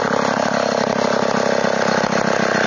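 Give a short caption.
Chinese-made STIHL chainsaw's two-stroke engine dropping to idle and idling.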